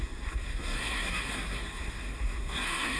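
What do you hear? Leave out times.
Stand-up paddle strokes.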